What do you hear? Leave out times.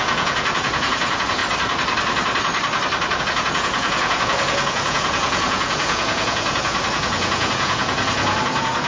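Street traffic with a tram.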